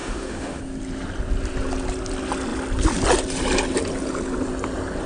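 Small waves lapping on a lakeshore and a small largemouth bass splashing at the water's edge as it is reeled in to the bank. A few light clicks come about two and a half seconds in, over a faint steady hum.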